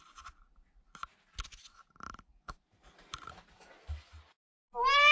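Scattered clicks, rustles and scrapes of handling and stepping among cardboard boxes and crates. About four and a half seconds in comes a loud, drawn-out cat meow lasting just over a second that rises and then falls in pitch.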